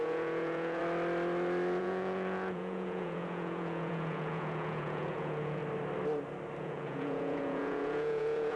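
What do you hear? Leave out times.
Race pickup's engine heard from inside the cab at racing speed.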